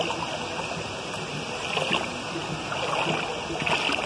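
Bare feet wading through a shallow stream: water sloshing and splashing around the steps, over the steady running of the stream.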